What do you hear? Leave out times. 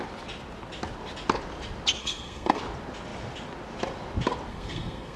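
Tennis ball bouncing on a hard court and being struck by rackets: short sharp pops at irregular intervals.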